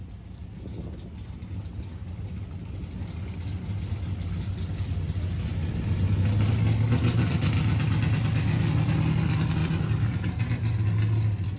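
Pickup truck's engine running at idle with a deep, steady rumble, growing louder over the first half and then holding steady as it sits in line.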